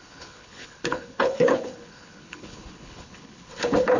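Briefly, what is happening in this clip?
Scattered knocks and chain clinks as a heavy black walnut round, hanging in chains from a small trailer crane, is lowered and shifted onto the sawmill bed.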